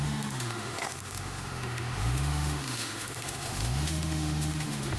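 A Jeep's engine revving up and easing off three times while crawling over trail obstacles, with scattered sharp cracks and crackling underneath.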